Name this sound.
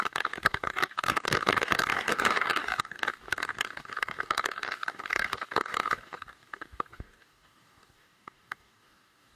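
waterfall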